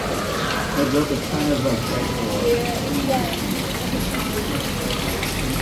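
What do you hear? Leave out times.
Background chatter of visitors and children's voices over the steady trickle of small fountains.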